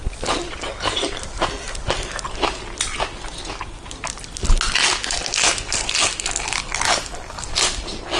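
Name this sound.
chewing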